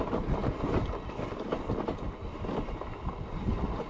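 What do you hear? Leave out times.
Fat-tyre electric bike rolling downhill over a rough dirt track: tyres crunching over dirt and stones and the bike rattling continuously over the bumps.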